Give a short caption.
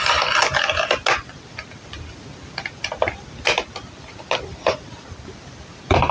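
Irregular clicks and knocks of a Casio TV-770 pocket television's plastic case being handled and set down on a wooden desk.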